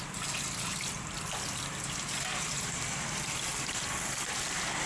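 Water poured from a plastic dipper trickling and splashing over the stainless-steel screw press of a coconut milk extractor as it is rinsed clean, with a few faint clicks and a steady low hum underneath.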